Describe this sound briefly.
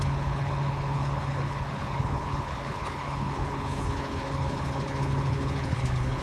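Rear-loader garbage truck's hydraulic packer running through a compaction cycle: a steady low hum of the engine-driven hydraulics.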